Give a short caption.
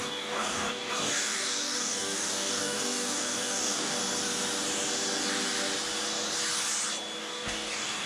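Hoover WindTunnel upright vacuum cleaner running steadily on carpet with a high whine, sucking up a pile of hair and lint.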